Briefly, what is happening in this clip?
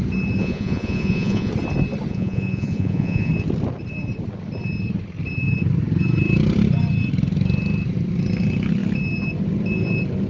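Street traffic and road noise heard from a small electric tricycle on the move.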